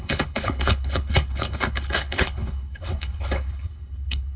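Tarot cards being handled: a quick, irregular run of sharp clicks and slaps, loudest a little after two seconds, thinning out to a few scattered ticks near the end.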